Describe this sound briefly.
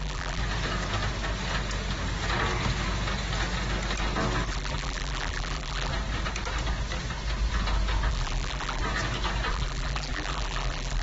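Light rain falling, with many scattered drops ticking sharply at irregular times on nearby surfaces.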